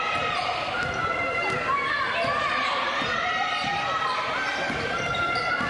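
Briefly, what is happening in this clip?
A basketball being dribbled on a hardwood gym floor during play, the bounces echoing in a large hall over a steady mix of players' and spectators' voices.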